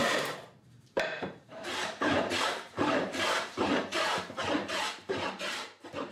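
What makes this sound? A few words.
hand saw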